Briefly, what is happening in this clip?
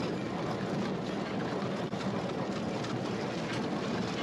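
Steady tractor engine running with the clatter and rattle of a towed ride over a rough gravel road.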